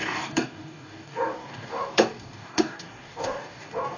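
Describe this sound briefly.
Spatula knocking and scraping against a frying pan as stir-fried noodles are tossed: sharp, irregular clicks, about six or seven, each one short.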